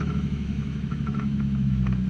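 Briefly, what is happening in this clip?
Nissan GQ Patrol 4WD engine running as the vehicle works along a rough sandy track, its note rising and falling with the throttle.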